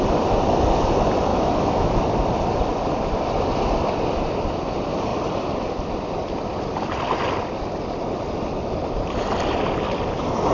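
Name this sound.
ocean surf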